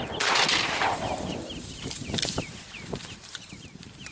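Two shotgun shots about a second apart, each dying away over most of a second, fired at ducks coming in over the marsh. Short high bird calls repeat steadily underneath.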